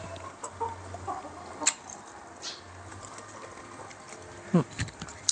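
Hard king crab shell being snipped and cracked by hand and with kitchen scissors, giving scattered sharp snaps and clicks, the loudest about four and a half seconds in. Chickens cluck in the background.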